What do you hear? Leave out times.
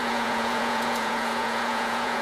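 Hot-air popcorn popper's fan motor running steadily, blowing hot air through dark-roasted coffee beans.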